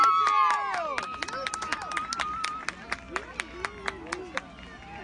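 A group of young children shouting a loud, high "yay!" together, followed by scattered hand clapping that fades over a few seconds.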